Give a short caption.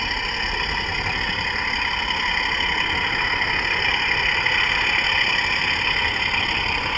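Model Class 24 diesel locomotive running, heard from on board.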